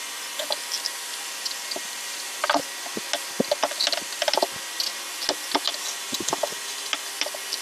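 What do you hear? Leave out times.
Scattered light clicks and scrapes of a small steel-tipped leather hand tool working the edges of a leather holster's belt slots, with the holster shifting on a stone slab.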